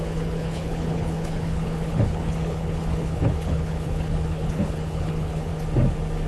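Crown Super Coach bus on the move, its Cummins Big Cam turbo diesel inline-six running with a steady drone. A few short knocks come through, about a third of the way in, about halfway, and near the end.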